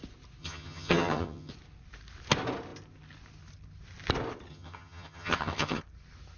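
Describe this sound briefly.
Heavy knocks and thuds of wooden blocks and a steel tractor wheel being handled on gravel.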